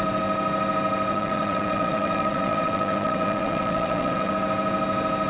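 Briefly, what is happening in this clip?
Steady, unchanging drone of a helicopter's engine and rotors heard inside the cabin, several constant tones over a low rumble.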